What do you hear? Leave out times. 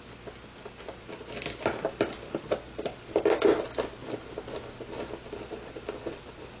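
Scattered small clicks and rustles of wires being handled and fitted into a terminal block, with a few sharper clicks.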